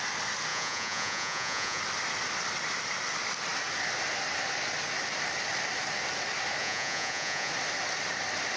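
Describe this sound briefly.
Hailstones and rain pelting grassy ground during a hailstorm: a dense, steady patter that keeps up without let-up.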